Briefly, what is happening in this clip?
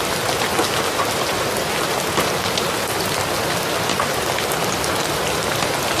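Gentle, steady rain: an even hiss with many scattered drop ticks.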